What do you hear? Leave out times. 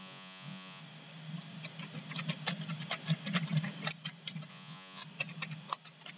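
Typing on a computer keyboard: irregular, quick key clicks as a name is typed in, over a steady low hum.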